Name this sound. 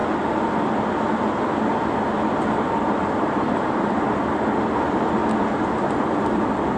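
car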